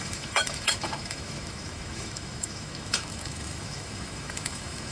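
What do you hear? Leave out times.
Sausages and eggs frying in a camp frying pan on a portable gas stove.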